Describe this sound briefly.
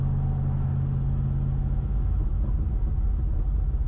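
1973 Ford F350 pickup driving steadily, its engine heard from inside the cab. The engine note steps to a different pitch a few times.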